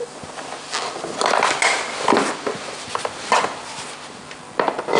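A woman crying: sniffles and shaky sobbing breaths every second or so, with the loudest, a wet sob, near the end.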